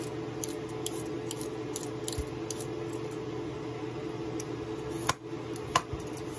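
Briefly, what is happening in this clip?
Metal vegetable peeler scraping skin off a raw potato.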